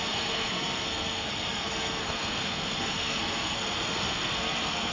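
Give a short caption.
Steady, loud rushing noise with a faint steady hum, unchanging throughout.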